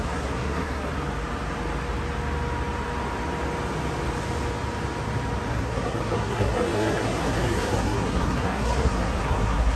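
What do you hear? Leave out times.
Steady mechanical hum with a faint steady tone and a low rumble.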